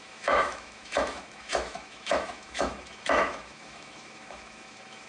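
Kitchen knife chopping green onions on a wooden cutting board: six sharp chops about half a second apart, then they stop.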